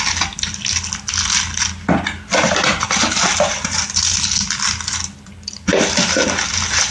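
Clear plastic bags of action-camera accessories crinkling and rustling as they are handled and laid out, in three stretches broken by short pauses, with a few light clicks and taps.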